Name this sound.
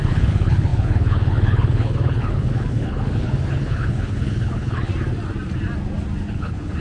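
motorbike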